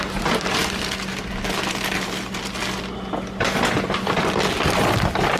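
Plastic bread bags crinkling and rustling as loaves are handled and pushed onto the top of a refrigerator, a quick run of crackles that is busiest in the last two seconds, over a low steady hum.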